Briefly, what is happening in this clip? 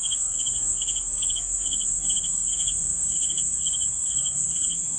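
Crickets at night: a steady high-pitched trill throughout.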